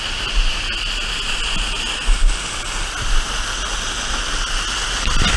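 Rushing river water, a steady even rush, with irregular low rumbles on the microphone and a sharp click near the end.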